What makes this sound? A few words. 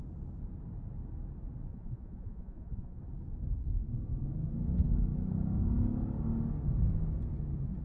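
car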